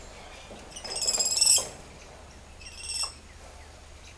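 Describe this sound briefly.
Spider monkeys calling.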